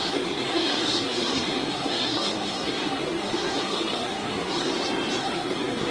VGR; Sturmtaucher in der Nacht - Gmora; VGR; Oasis
Sturmtaucher im Liebesrausch